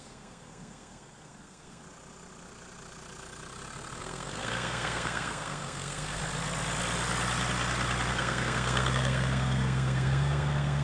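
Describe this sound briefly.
Toyota Land Cruiser 100-series 4.2-litre turbodiesel working under load as it climbs a rutted mud track.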